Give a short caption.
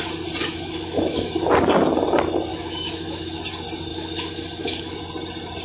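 Caterpillar D9 crawler bulldozer working: its diesel engine runs steadily under the repeated clanking of the steel tracks and the crunch and clatter of broken concrete rubble.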